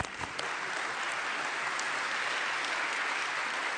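Audience applauding steadily in a large hall, with a couple of soft knocks as the clapping begins.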